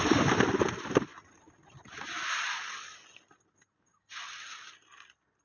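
A wheat and millet grain mix being poured down through the wire netting onto the enclosure floor: a loud, dense rattling pour that stops about a second in. Two shorter, softer rushing sounds follow.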